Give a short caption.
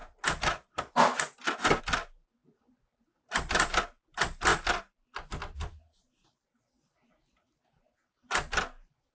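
Clover 810S manual typewriter being typed on: bursts of quick key strikes.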